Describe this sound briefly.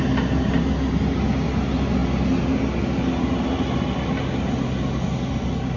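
JCB 3DX backhoe loader's diesel engine running steadily under load as the machine pushes and levels soil.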